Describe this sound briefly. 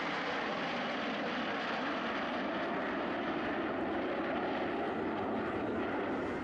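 Jet noise from a six-ship formation of Canadair NF-5 fighters, each with twin General Electric J85 turbojets, flying past in close formation. The sound is a loud, steady rush without breaks.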